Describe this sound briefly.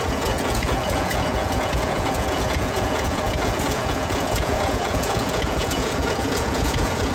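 Antique hit-and-miss engine running and belt-driving a Letz corn grinder, with scattered sharp clicks.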